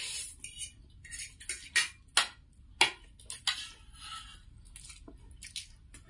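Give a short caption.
Metal forks and spoons clinking and scraping irregularly against plastic plates as two people eat spicy instant noodles, with short slurps of noodles between the clicks.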